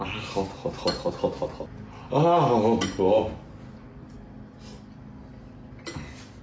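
A metal fork clinking and scraping against a ceramic bowl while pasta is eaten. About two and a half seconds in, a man gives a drawn-out, wavering "mmm" of enjoyment with his mouth full.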